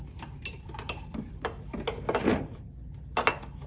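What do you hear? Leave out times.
Light clicks and knocks of metal pipe fittings being handled as a flow meter is lifted off a drum's bung fitting, over a low steady hum.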